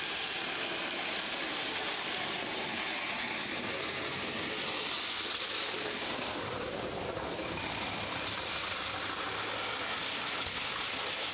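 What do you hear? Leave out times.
Floodwater rushing over a flooded low-water road crossing and along a swollen creek.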